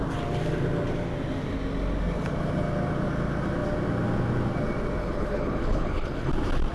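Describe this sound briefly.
Mercedes-Benz Citaro Facelift city bus's diesel engine idling while the bus stands still, a steady low rumble with a faint whine that drifts slowly in pitch.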